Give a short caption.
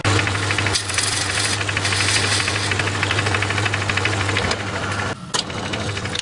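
Metal-turning lathe running, its motor humming steadily while a cutting tool takes a cut on a small part in the chuck, with irregular scraping and rattling from the cut and the swarf.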